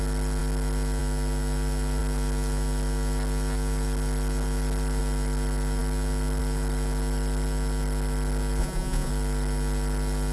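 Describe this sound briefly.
Steady electrical mains hum: a low buzz with a stack of overtones over a faint hiss, unchanging.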